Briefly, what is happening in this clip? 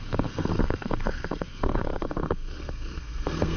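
Onboard sound of a Honda 250 motocross bike ridden hard around a dirt track: the engine revs up and drops back again and again as the throttle is opened and shut through the corners and jumps. Wind rush and repeated knocks and clatter from the bike over the rough ground run underneath.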